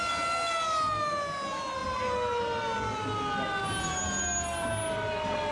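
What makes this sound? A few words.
siren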